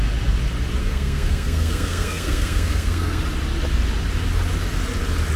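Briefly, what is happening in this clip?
Street traffic in heavy rain: a low, steady rumble of car engines under the even hiss of rain on the wet road.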